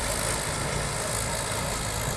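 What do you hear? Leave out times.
Balkar B-525 combine harvester running steadily while cutting ripe paddy at full speed, a continuous engine and machinery hum.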